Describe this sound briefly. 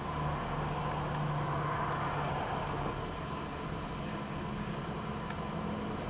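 Motor-vehicle road noise.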